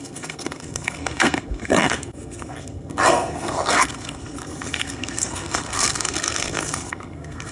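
Hands handling a miniature toy backpack with a shiny vinyl shell: a few sharp clicks and a short loud rasp, then a small zipper being pulled in two strokes, followed by softer rustling and tapping of the material.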